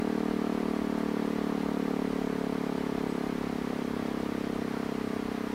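E57 electromechanical siren coasting down after its alarm: a low, steady howl that slowly fades as the rotor loses speed, with a slight regular waver.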